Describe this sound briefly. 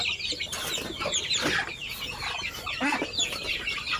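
Kampung chickens and chicks: many quick, high peeps going on continuously, with clucking and a few sharp knocks.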